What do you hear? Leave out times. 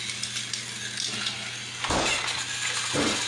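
Battery-powered Thomas TrackMaster toy trains running on plastic track: a steady whirring gear motor with light clicking and rattling.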